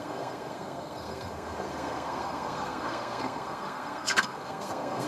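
Steady background noise with two sharp clicks in quick succession about three-quarters of the way in, from hand tools and the serpentine belt being handled in the engine bay.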